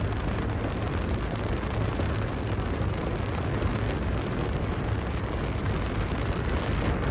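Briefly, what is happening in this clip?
Powerboat running at speed: engine and water noise mixed with heavy wind buffeting on the microphone.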